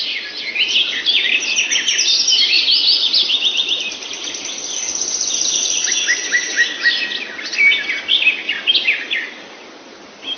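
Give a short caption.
A dense chorus of small birds chirping and trilling together, many overlapping calls at once.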